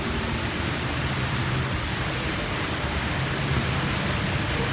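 A steady rushing hiss of noise, like air or falling water, with a faint low hum underneath.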